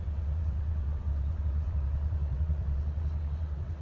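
Alexander Dennis Enviro 400 MMC double-decker bus running, heard from on board: a steady, deep engine drone.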